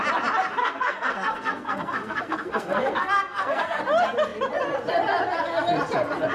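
A group of people laughing and talking over one another around a table.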